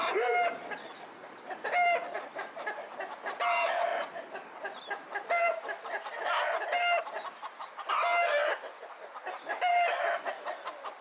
Soundscapes > Nature
A handful of roosters have a heated debate about the stranger wielding a fuzzy stick who has just entered their domain. I had to cut the low end and only one channel of the original stereo recording was usable due to excessive wind.